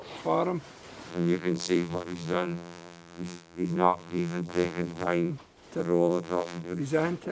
Jamieson & Smith, Shetland Islands, UK - Oliver Henry talking about the way wool should be presented to the wool grader, and wool being baled by the enormous baling machine
This is Oliver Henry (a wool sorter for 46 years) showing me some of the wool that has been sent in for sorting and grading. We are in the wool shed at Jamieson & Smith, surrounded by huge bags filled with fleeces fresh from the crofts; bales of sorted wool, ready to be taken for scouring and spinning; and the 1970s baling, which compresses roughly 300kg of wool into each big bale. Oliver is talking about how the wool should be presented when it is given in to the wool brokers for grading and sorting, and we are looking at some fleeces which have been sent in all in a jumble. Shetland sheep have quite varied fleeces, and you might have very fine wool in one part of the fleece but rougher wool in another; the rougher stuff gets graded in a certain way and mixed with other wool of a similar grade, to make carpets and suchlike. The softer stuff gets graded differently, and mixed with other wool of a similar high quality.
6 August 2013, 15:07